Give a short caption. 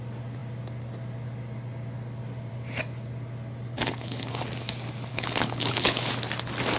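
Plastic shipping bags crinkling as they are handled and pulled open.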